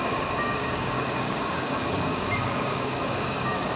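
Gateway Jet GJ5138 print-and-cut machine laser-cutting a sheet: a steady hum and hiss of the machine running.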